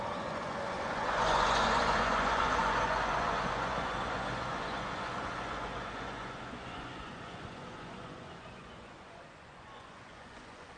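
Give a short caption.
Preserved bus passing by under power.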